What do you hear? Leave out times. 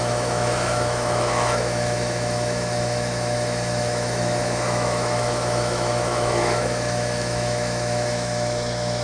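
Harbor Freight bench-top buffer running with a steady motor hum. A few times the abrasive scuff-pad wheel scuffs against a urethane screwdriver handle, trimming dried acrylic paint off its surface.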